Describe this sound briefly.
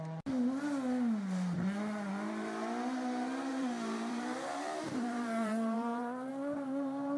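Rally cars taking a tight hairpin one after another: engines revving hard, dropping and rising again through gear changes, with some tyre squeal. Among them is a Škoda Fabia R5. The engine note breaks off abruptly several times as one car's pass gives way to the next.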